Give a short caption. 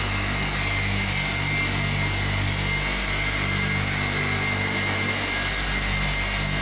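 Corded electric car polisher running steadily with a high whine, its pad buffing a car's headlight and front bumper.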